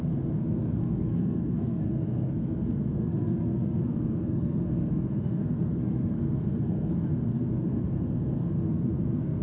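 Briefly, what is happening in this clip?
Steady cabin noise of a Boeing 777-300ER at cruise: an even low rush of engines and airflow.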